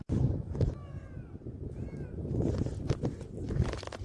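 An animal's two short calls, about a second apart, each falling slightly in pitch. Several sharp knocks and handling noise run underneath, the loudest knock just before the first call.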